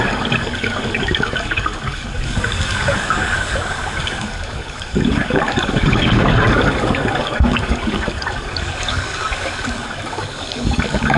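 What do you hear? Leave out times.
A scuba diver's regulator breathing underwater.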